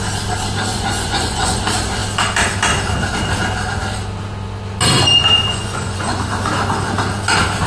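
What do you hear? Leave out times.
Steel rubber tapping knife blade scraped and rubbed back and forth over a gritty cloth-covered surface, with small clicks throughout.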